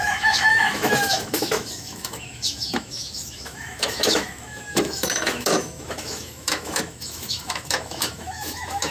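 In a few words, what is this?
rooster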